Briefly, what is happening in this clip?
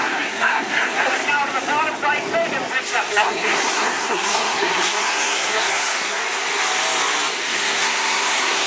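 A pack of dirt-track stock cars racing, several V8 engines running at once and revving up and down as they pass through the turns, with no letup.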